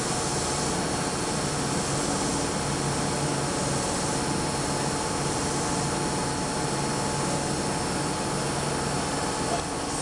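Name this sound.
subway train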